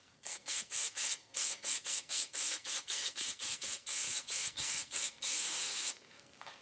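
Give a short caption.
Shop rag rubbed hard across the freshly brake-cleaned braking surface of a new steel brake rotor.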